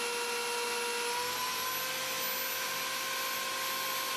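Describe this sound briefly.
Bench belt sander running steadily with a constant whine, grinding a metal pipe reducer fitting held against the belt.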